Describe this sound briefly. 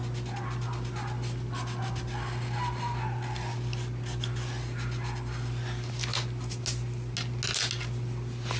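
Coloured pencil scribbling rapidly back and forth on paper to shade in a solid patch, over a steady low hum.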